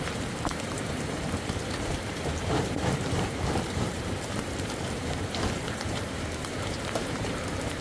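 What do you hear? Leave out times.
Steady rain falling, with many scattered sharp ticks of single drops striking nearby, and now and then a low rumble.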